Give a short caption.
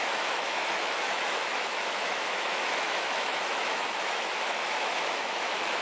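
Heavy rain falling, a steady hiss.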